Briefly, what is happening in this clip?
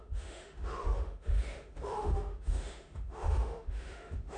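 Jump lunges on a carpeted floor.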